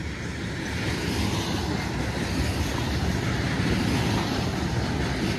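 Freight cars of a CSX freight train rolling past, a steady rumble and rush of wheels on rail that grows louder.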